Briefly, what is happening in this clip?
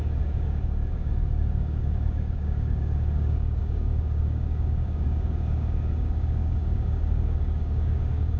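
Cessna 172's piston engine and propeller droning steadily inside the cabin, with a deep, even drone that does not change.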